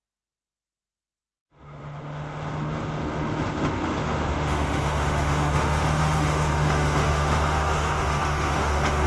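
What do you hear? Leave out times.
Heavy farm machinery at a sugar beet harvest, a beet harvester's diesel engine running steadily with a low hum.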